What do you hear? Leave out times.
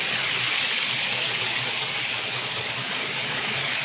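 Waterfall: a steady rush of water pouring over rocks, an even hiss that holds at one level.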